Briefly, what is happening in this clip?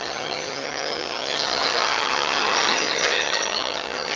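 Outdoor ambience.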